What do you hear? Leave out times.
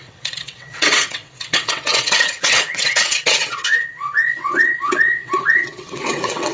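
Metal gas stove burner parts being scrubbed with a brush in water: irregular scraping, knocking and clattering of the parts.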